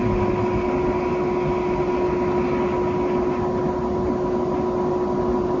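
Steady machine-like hum with two faint held tones, and a couple of soft low thumps right at the start.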